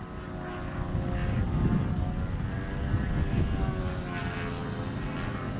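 Propeller-driven RC aerobatic model plane (Extra 300, 58-inch span) droning overhead in flight, its pitch wavering slightly as it manoeuvres, over a low rumble.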